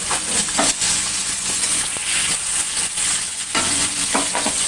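Oil sizzling steadily as whole bata fish (a small carp) shallow-fry in an iron wok.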